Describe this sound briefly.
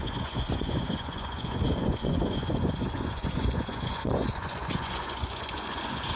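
Accucraft Dolgoch 16mm-scale live-steam locomotive running steadily along the track.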